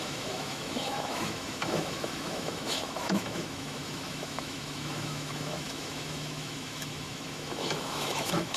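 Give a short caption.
Sewer camera push cable and reel being worked by hand, with a faint steady hum underneath.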